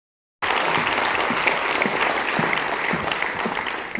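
Audience applauding. The applause cuts in suddenly about half a second in and is dying down by the end.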